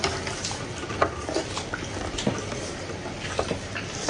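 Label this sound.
cutlery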